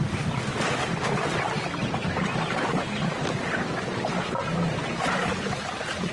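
Water splashing and sloshing as a lioness attacks a wildebeest in a shallow, muddy creek, with several sharper splashes among the churning.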